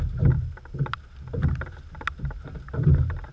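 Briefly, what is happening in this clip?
Heavy rain drumming on the camera housing and a small open boat: dense, irregular low thumps and sharp clicks.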